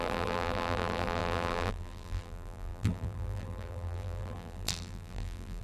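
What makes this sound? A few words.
desk fan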